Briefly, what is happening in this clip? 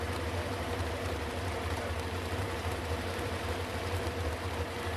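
Modified 4x4 pulling truck's engine idling loudly and steadily through its tall exhaust stacks.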